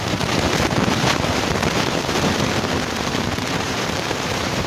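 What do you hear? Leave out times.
Close-miked eating of baked noodles with cheese, forked and spooned from a bowl and chewed, heard as a steady crackly hiss.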